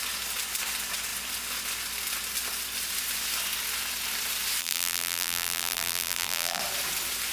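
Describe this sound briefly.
Striped bass fillets sizzling as they are laid into smoking-hot olive oil in a stainless steel sauté pan: a steady, loud frying hiss.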